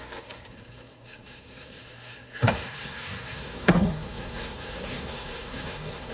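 Sea salt shaken onto a wet wooden cutting board with a faint crackle, then scrubbed into the board with a scrubbing pad: a steady gritty rubbing from about two and a half seconds in, with a couple of knocks.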